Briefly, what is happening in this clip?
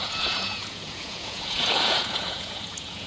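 Small waves washing in over shallow sand at the water's edge.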